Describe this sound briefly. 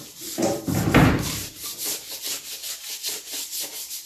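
Hand wire brush scrubbing a grimy metal milling-machine table part, a scratchy on-and-off rubbing, broken by a few sharp knocks.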